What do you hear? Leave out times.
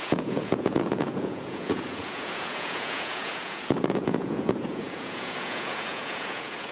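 Celtic Fireworks Champagne Fizz fan cake firing.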